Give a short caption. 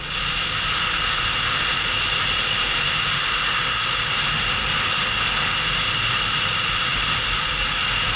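Wind rushing loudly over the camera as a Suzuki SV650 is ridden at speed, with its 645 cc V-twin engine running underneath.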